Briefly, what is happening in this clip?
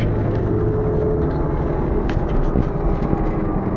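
Cabin sound of a Mercedes-Benz O405N2 city bus running at motorway speed: the steady rumble of its OM447hLA six-cylinder diesel and the road, with whining drivetrain tones that drift up and down in pitch.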